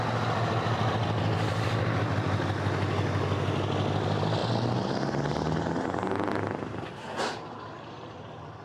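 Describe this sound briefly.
Scania trucks' diesel engines running loud through open exhaust pipes as they pull past one after another, the engine note rising and falling.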